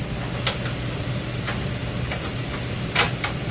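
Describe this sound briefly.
Irregular light metallic clicks and taps of bolts and steel frame pieces being handled and fitted by hand, coming in scattered clusters.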